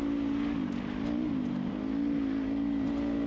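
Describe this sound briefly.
Dirt bike engine running under way, its revs rising and falling again and again as the throttle is worked.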